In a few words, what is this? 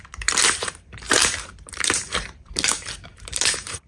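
slime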